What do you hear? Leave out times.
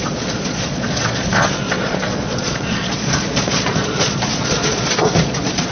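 Retriever puppies scuffling and playing in a bed of wood shavings, the shavings rustling and scratching under their paws, with a few faint puppy squeaks and yips.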